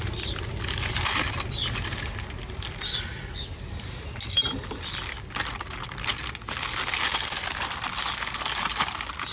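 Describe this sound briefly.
Small steel brake-caliper hardware (new pins and a spring from a fitting kit) clinking and rustling in a plastic bag as it is sorted by hand, with a few sharp clinks.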